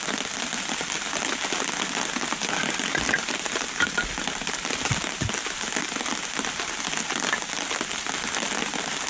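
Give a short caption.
Heavy rain falling steadily in woodland, a dense patter of drops with no let-up. A few soft knocks come through as split kindling sticks are set down on the forest floor.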